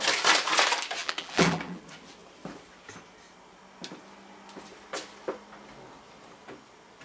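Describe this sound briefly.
Kitchen handling noises from working a rolled sheet of laminated croissant dough on a work surface: scattered knocks and light clicks.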